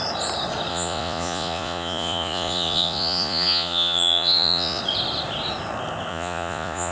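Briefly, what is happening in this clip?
A flock of white-crowned sparrows calling.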